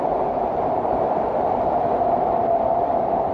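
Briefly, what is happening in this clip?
Loud, steady rush of a mountain stream and waterfall in spate, swollen by monsoon rain, the water pouring without a break.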